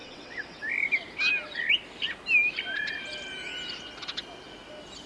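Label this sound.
pigeon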